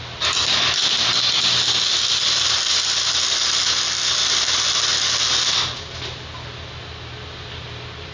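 Flux-core wire-feed welding arc (90-amp welder) crackling and sizzling steadily for about five seconds while tacking light-gauge steel studs, starting about half a second in and stopping abruptly before the six-second mark. A low steady hum carries on underneath throughout.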